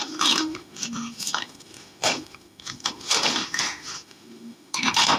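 Plastic wrap crinkling and rustling in bursts as a small cardboard box is handled and the wrap is cut open with scissors. A single sharp click a little past one and a half seconds in is the loudest sound.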